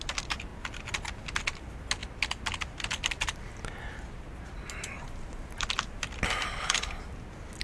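Typing on a computer keyboard: an irregular run of quick key clicks with a few short pauses.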